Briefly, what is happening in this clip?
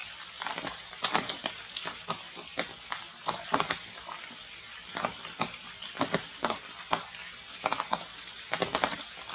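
Rain falling on tree leaves: a steady, dense crackle of many small irregular drip clicks.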